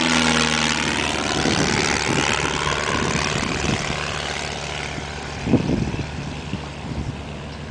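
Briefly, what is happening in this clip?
Piper PA-28 Cherokee single-engine propeller plane climbing out after takeoff and passing overhead.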